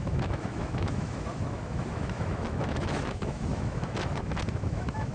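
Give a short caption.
Wind buffeting the microphone on the bow of a rigid inflatable boat under way through choppy open sea, a heavy low rumble with water rushing past and frequent sharp slaps and splashes as the hull meets the waves.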